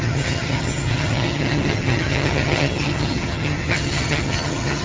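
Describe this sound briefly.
Freight train hauled by two class 2044 diesel locomotives approaching.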